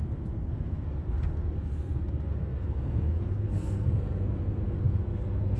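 Steady low rumble of road and engine noise inside a car's cabin at highway speed, with a couple of brief hisses about one and a half and three and a half seconds in.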